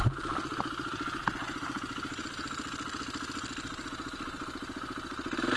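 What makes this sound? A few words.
motorcycle engine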